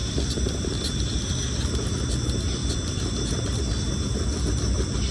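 Insects chirring steadily in a high-pitched chorus, over a constant low rumble.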